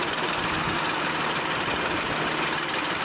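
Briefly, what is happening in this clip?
Old crawler dozer's diesel engine running steadily with a dense mechanical clatter, as it is clutched into first gear and starts to creep forward.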